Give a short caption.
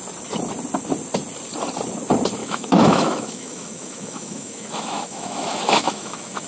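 Scattered knocks and thuds of oil palm fruit bunches being handled on a pickup truck's bed.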